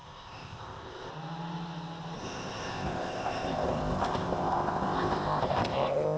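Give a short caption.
Rally car engine revving hard, its pitch climbing and falling back again and again as it accelerates and lifts off, with tyre and gravel noise underneath.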